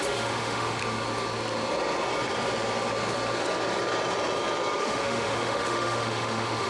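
Steady low hum and hiss with a faint high held tone, like background ambience or a low drone.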